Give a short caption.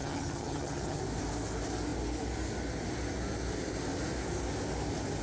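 A pack of dirt late model race cars lapping a clay oval at racing speed, their V8 engines a loud, steady drone.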